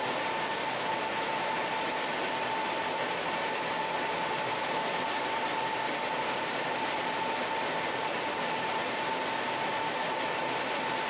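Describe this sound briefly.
Cooling fans of an EMC Isilon storage node running steadily as the node boots: a loud, even rush of air with a constant whine.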